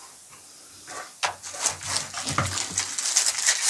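Thin frosted plastic sleeve crinkling and rustling as a power bank is pulled out of it, starting about a second in, with irregular sharp crackles.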